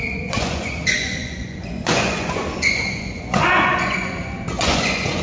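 Badminton rally: rackets hit the shuttlecock in a quick back-and-forth, a sharp crack about every second, with short high squeaks of shoes on the court floor between hits.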